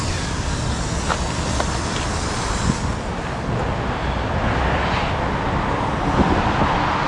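Steady low outdoor rumble with a general background hiss and a few faint clicks; no single source stands out.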